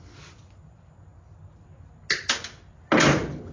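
Hand tools knocking against a wooden board: a sharp click a little over one and a half seconds in, a few small ticks, then a louder clatter near the end that dies away quickly.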